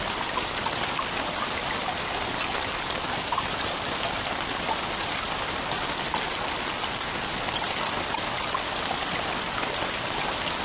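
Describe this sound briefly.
Heavy rain falling steadily on a camping tent, an even rushing hiss dotted with many separate sharp drop hits.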